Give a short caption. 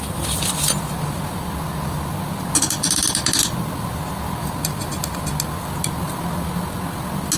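Metal palette knife mixing thick acrylic paint on a flat surface: rapid clicking and scraping strokes.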